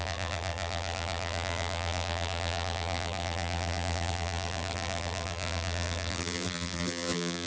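2008 Harley-Davidson Softail Custom's fuel-injected 96-cubic-inch V-twin idling with a steady, even beat, then revved once near the end, its pitch rising and falling back to idle.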